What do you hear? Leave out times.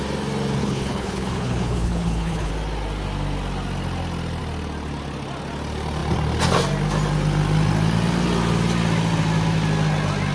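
Tractor diesel engines straining at high revs under full load as the hitched tractors pull against each other, the engine note swelling and sagging in pitch in a few long surges.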